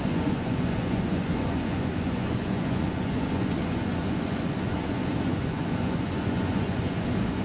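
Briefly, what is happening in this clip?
Cabin noise of a Boeing 767-200ER climbing out just after takeoff: the jet engines at climb power and the air rushing past the fuselage make a loud, deep, even noise with a faint steady whine.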